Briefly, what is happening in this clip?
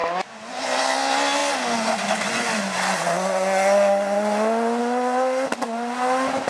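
Rally cars, among them a Ford Focus WRC and a Citroën Xsara WRC, driven hard one after another, their engines revving up and dropping sharply with each gear change and lift. The sound breaks off and restarts a few times as one car gives way to the next.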